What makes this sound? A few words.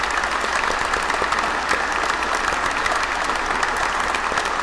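applause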